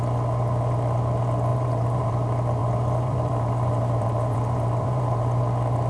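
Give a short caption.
Aquarium pump running with a steady low hum, over a constant wash of moving, bubbling water.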